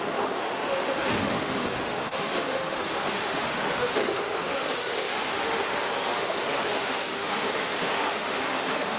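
Automatic vegetable vacuum packing machine running: a steady, loud mechanical noise with a few sharp clicks from its moving parts.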